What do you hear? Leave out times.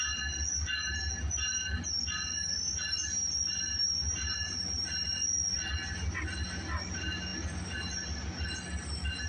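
Passenger train's steel wheels squealing on the rails.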